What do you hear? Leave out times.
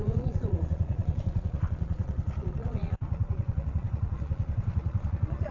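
Small motorcycle engine idling with a fast, even putter, under people talking.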